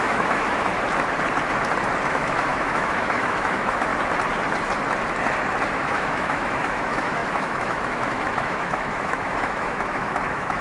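Audience applauding, a steady clatter of many hands that slowly dies away near the end.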